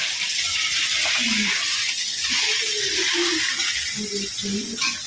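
Steady sizzling hiss of food frying in hot oil, with faint voices in the background.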